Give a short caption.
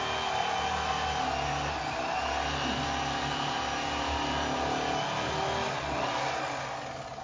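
Electric fillet knife running as its blades cut through a crappie.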